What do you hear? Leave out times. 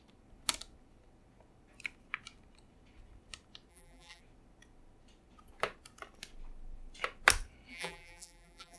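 Irregular small clicks and snaps of an iRiver iHP-120 MP3 player's case being squeezed and forced together by hand, the new battery making it a tight fit.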